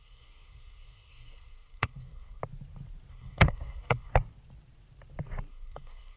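Sharp knocks and clacks of fishing gear against a plastic kayak hull, about eight in all, the loudest three in quick succession around the middle, over a low rumble of water against the hull.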